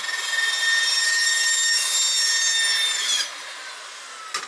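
Fein Slugger 14-inch carbide-tipped cold saw cutting through aluminum tubing: a high, ringing whine with several steady tones as the blade goes through the tube. After about three and a half seconds the cut ends abruptly and the blade spins down, and a single sharp tap follows near the end.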